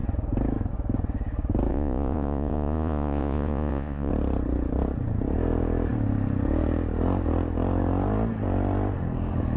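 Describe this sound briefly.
2012 Yamaha XT660R's 660 cc single-cylinder four-stroke engine, breathing through an Akrapovič titanium exhaust, revving up and falling back again and again as the bike is ridden on a rough dirt trail. It is geared down with a 14-tooth front sprocket for more low-rev pull.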